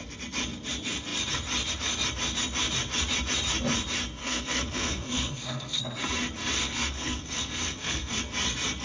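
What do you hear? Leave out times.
Flue brush scrubbing back and forth between the heat exchanger fins of a Potterton Gold boiler, cleaning out deposits during a service.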